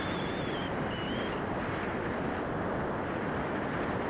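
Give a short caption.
Steady rush of airflow over the onboard camera's microphone as the RC glider soars, with a thin high whistle on top that wavers up and down in pitch and drops out now and then.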